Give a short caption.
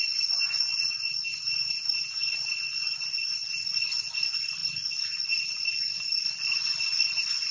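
Steady, high-pitched ringing drone of cicadas, unbroken and unchanging throughout, with a faint low rumble beneath.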